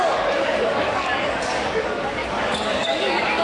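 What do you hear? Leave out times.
Basketball game in a gymnasium: a ball dribbling on a hardwood court, many sharp knocks over constant crowd chatter and shouting, echoing in the large hall.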